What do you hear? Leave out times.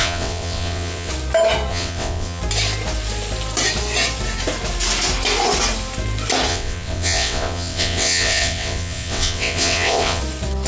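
A spatula stirring and scraping in a pan of frying potatoes and soaked sabudana (sago pearls), with irregular scrapes over a steady sizzle.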